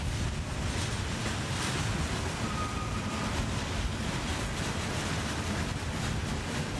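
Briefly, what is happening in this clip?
Freight train of boxcars and tank cars rolling steadily past: a loud, continuous rumble and clatter of steel wheels on the rails.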